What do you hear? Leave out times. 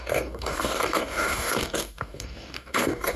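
Hands handling a small cardboard box: cardboard sliding, scraping and tapping, with light rustling, in irregular short sounds.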